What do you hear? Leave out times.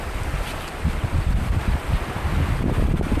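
Sea waves washing over a rocky breakwater.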